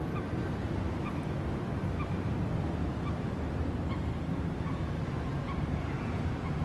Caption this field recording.
Über uns rollen die Strassenbahnen. Eine Kinderschar kommt vorbei. 1987